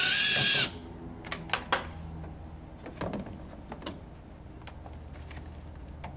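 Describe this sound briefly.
Cordless drill/driver backing out Phillips screws from a plastic cover.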